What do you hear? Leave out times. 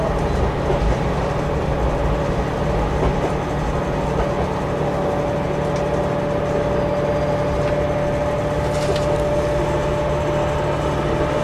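On-board running sound of a KTR8000 diesel railcar: a steady low engine drone with a tone that rises in pitch as the train gathers speed, and a few clicks of the wheels over the rails.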